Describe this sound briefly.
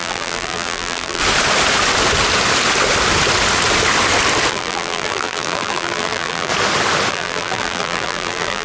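Waterfall on a mountain stream: water pouring and splashing in a steady rush.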